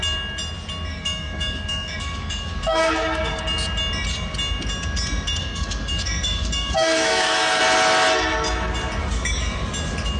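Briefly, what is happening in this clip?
Grade-crossing bell ringing steadily while an approaching diesel freight locomotive sounds its air horn in the grade-crossing pattern: four blasts, long, long, short, long.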